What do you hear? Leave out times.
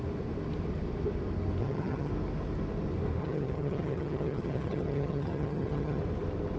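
Cabin sound aboard a Scania N230UD Alexander Dennis Enviro400 double-decker bus under way: its five-cylinder diesel engine running, with road and body rumble.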